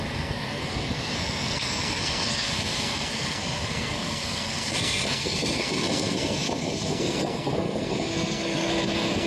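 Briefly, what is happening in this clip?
Claas Jaguar 980 self-propelled forage harvester chopping corn and blowing it out of its spout, with a Fendt 939 Vario tractor running alongside.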